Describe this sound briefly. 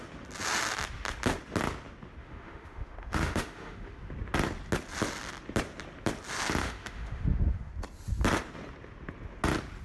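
A multi-shot compound firework cake fires shot after shot at an uneven, rapid pace: launch thumps and aerial bursts.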